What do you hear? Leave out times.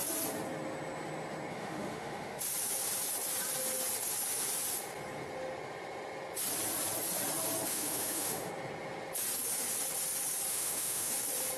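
Five-axis automatic spray painting machine spraying cabinet door panels.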